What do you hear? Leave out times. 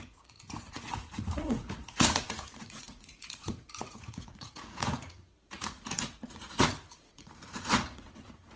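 A corrugated cardboard shipping box being torn open by hand: irregular rips, scrapes and knocks of cardboard and packing tape, with short pauses between.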